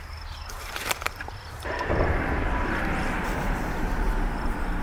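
Rod and reel being handled during a bobber cast from the bank: a few sharp clicks about a second in, then steady rustling from about two seconds in.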